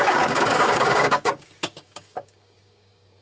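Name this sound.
drywall saw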